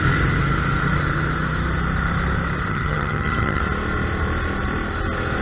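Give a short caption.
Yuki Gusto 50cc scooter running under way, engine and wind noise steady.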